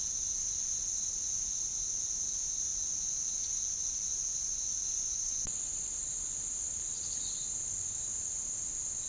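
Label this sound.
insects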